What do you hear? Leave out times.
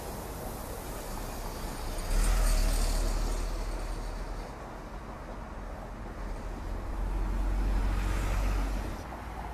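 Road traffic driving past close by: cars and trucks on the overpass.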